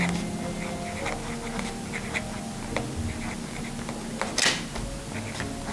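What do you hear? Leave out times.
Fine nib of a Benu Briolette fountain pen writing on Rhodia notepad paper: faint, irregular scratchy strokes.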